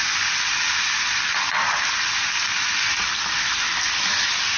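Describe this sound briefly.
Spiced masala paste frying in coconut oil, sizzling steadily as raw chicken pieces are added and stirred in with a spatula. A couple of sharp knocks come from the pan.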